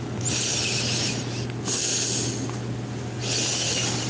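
A man breathing close to the microphone: three soft, hissy breaths of about a second each.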